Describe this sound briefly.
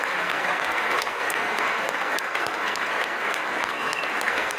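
Large audience of members of Congress giving a standing ovation: sustained, dense applause of many hands clapping, with faint voices underneath.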